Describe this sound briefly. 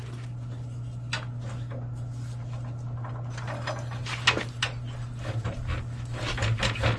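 Intermittent metallic clanks, knocks and scrapes from handling a metal hitch-mounted generator carrier rack, over a steady low hum.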